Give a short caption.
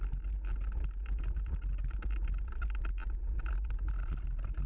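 Mountain bike ridden fast over a rough dirt trail, picked up by a camera riding along: a loud, steady low rumble of wind buffeting the microphone and the bike jolting, with scattered clicks and rattles from bumps in the ground.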